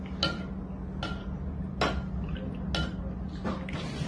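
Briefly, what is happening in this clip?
Metal teaspoon clinking against a white ceramic bowl while instant coffee is stirred into water.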